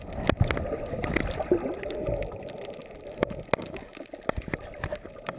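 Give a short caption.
Water gurgling and sloshing as heard through a camera held just underwater.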